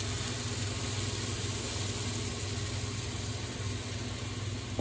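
Heavy whipping cream sizzling and starting to bubble in a hot frying pan with sautéed onions: a steady hiss, with a short knock near the end.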